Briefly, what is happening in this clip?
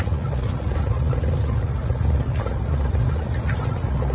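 Golf cart running with a steady low rumble, with a few faint clicks and knocks over it.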